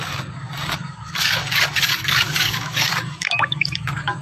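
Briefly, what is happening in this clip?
Small steel trowel spreading and working wet cement into a square tray mould.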